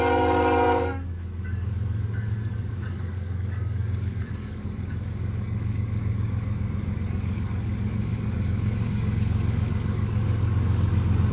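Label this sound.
freight train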